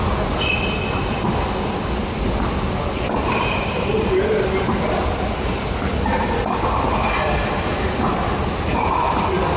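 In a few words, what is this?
tennis ball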